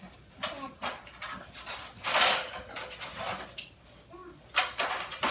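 Large dog shifting about inside a wire crate: scattered soft sounds, with a longer rustle about two and a half seconds in.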